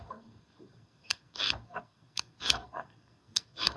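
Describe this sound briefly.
A serrated folding knife blade drawn again and again through a pocket ceramic knife sharpener.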